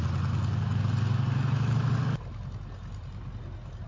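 M4 Sherman tank's radial engine running as the tank drives and turns, a loud low steady tone. About two seconds in the level drops suddenly to a quieter rumble.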